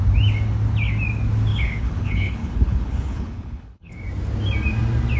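A small bird chirping, a series of short, quick chirps about two a second, over a steady low outdoor rumble. The sound drops out briefly about three and a half seconds in, then the chirping resumes.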